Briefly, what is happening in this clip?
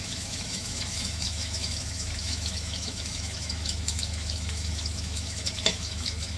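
Chicken strips sizzling and crackling as they fry in oil in a nonstick pan.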